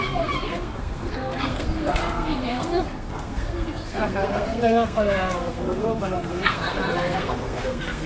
Soundscapes > Urban
Caleta de Pescadores Valparaiso
Soundscape with seagulls in a fishermen's little port in Valparaiso, Chile.
america, Chile, field, fishermen, recording, seagulls, south, Valparaiso